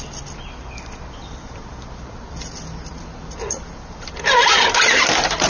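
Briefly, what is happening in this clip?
RC rock crawler climbing a rock face.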